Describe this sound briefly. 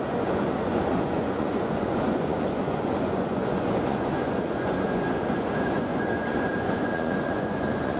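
New York City subway train running along the platform, a loud steady rumble and rush of wheels on rail.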